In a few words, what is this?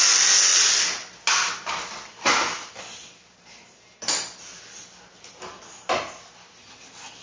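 hair clippers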